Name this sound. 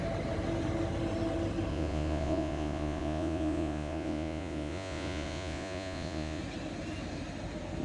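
train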